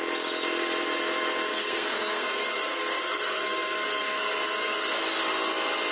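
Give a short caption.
A steady machine-like hum holding several fixed tones, with a few faint clicks.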